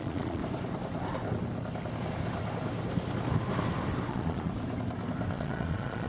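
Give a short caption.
Wind buffeting the microphone and water rushing and splashing along the hull of a small sailboat under way, a steady noise with no break.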